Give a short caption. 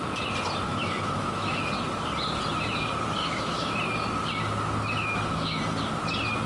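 Steady droning chorus of Brood II periodical cicadas in the background, with birds chirping over it.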